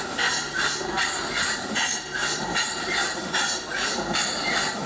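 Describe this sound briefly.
Home-built steam engine running under steam from its boiler: a steady, even rhythm of chuffing exhaust strokes with hissing steam, like a small steam locomotive.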